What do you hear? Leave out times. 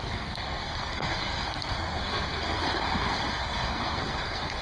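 Small waves lapping and washing against a rocky lakeshore embankment in a steady wash.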